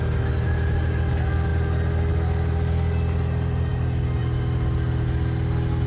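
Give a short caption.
Car cabin at cruising speed: engine and road noise droning steadily.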